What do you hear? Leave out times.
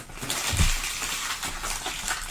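Foil wrappers of Panini Select trading-card packs crinkling as the packs are handled and ripped open, in irregular bursts.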